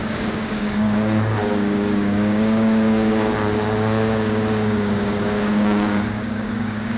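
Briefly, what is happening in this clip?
DJI F450 quadcopter's four motors and propellers whining, recorded from on board.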